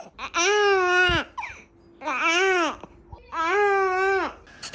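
Newborn baby crying: three wails of just under a second each, with short pauses between them, then a brief rustle near the end.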